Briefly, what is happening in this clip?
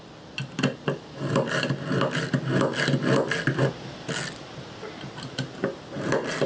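Stanley Yankee ratchet screwdriver with a homemade Phillips bit driving wood screws into wood: bursts of scraping, clicking strokes as each screw is turned home, with short pauses between screws.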